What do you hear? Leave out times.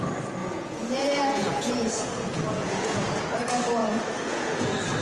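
Squash ball struck by rackets and thudding off the court walls and floor in repeated sharp impacts, with voices in the background.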